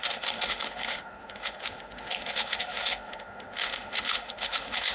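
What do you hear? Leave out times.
Stickerless QiYi Valk 3 speedcube being turned fast, its plastic layers clicking and clattering in quick runs like typing.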